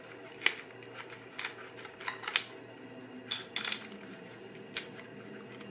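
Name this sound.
film camera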